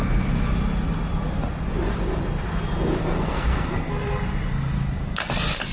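An engine running steadily with a low hum, with a short rush of hiss near the end.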